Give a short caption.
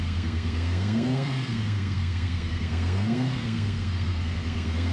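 Reliant 750cc four-cylinder engine in a Jeffrey sports racing car running at idle, with a couple of light blips of the throttle.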